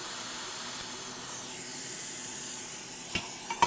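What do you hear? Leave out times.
Hot air rework station blowing a steady hiss of hot air onto a soldered-on metal shield on an iPad logic board to melt its solder.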